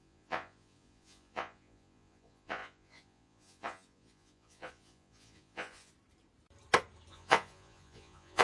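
Knife chopping on a cutting board in single strokes about once a second, quickening and striking harder near the end.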